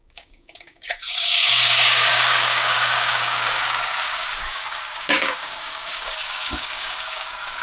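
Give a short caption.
An egg dropped into hot bacon grease in a preheated Lodge cast iron skillet: a few faint clicks.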